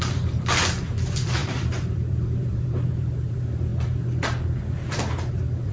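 Clear plastic parts bag crinkling in several short rustles as small plastic pieces are handled and taken out, with a couple of light clicks as pieces are set down; a steady low hum runs underneath.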